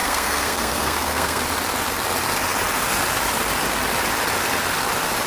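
Steady rain falling, an even hiss with a faint low rumble underneath.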